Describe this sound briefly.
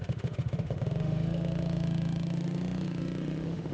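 Lawn mower engine of a homemade go-kart starting up.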